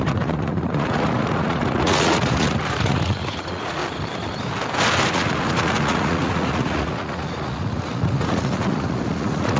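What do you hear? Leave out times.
Strong wind buffeting the microphone on a moving bike.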